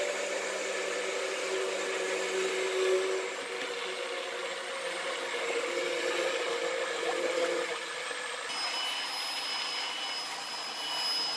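Electric blender running steadily, mixing a batter of oil, milk, egg yolks and flour. About eight and a half seconds in, the sound changes to an electric hand mixer beating egg whites, with a steady high whine.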